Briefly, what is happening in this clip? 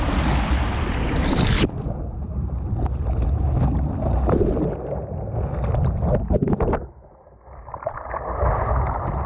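Rushing, churning white water around a kayak, with a heavy low rumble of water and wind buffeting the deck-mounted camera.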